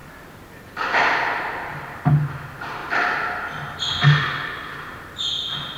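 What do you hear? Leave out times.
A squash rally.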